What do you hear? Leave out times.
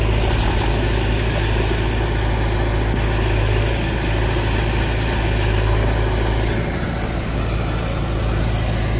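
Massey Ferguson tractor's diesel engine running steadily while it hauls and tips a trolley of sand.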